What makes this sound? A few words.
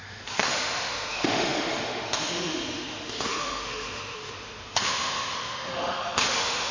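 badminton racket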